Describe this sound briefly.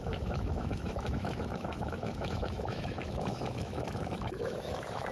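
Spicy pork stew bubbling at the boil in a black clay pot: a dense, steady run of small pops and crackles from the simmering broth.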